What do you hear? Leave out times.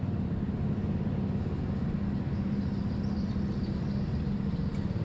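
Go-kart engine running under power, heard from the driver's seat, its note rising and falling a little through the corners.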